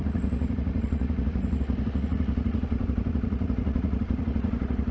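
Motorcycle engine running at a steady, unchanging speed, its firing pulses even throughout.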